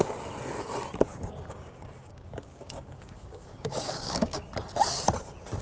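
Cardboard boxes being handled and a carton's flaps pulled open: a couple of light knocks in the first second or so, then cardboard rustling and scraping about four to five seconds in.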